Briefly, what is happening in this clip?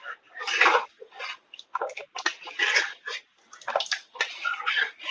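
Water poured from a bowl into an aluminium pressure cooker of dal curry, splashing and gurgling in irregular bursts.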